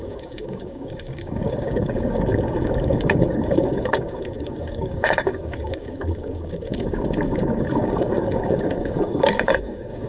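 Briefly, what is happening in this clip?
Underwater sound heard through a camera housing.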